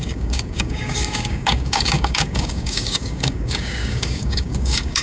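Plastic wiring-harness connectors being pressed onto an engine computer (ECU) and their locks pushed home: a scatter of small sharp clicks and clacks.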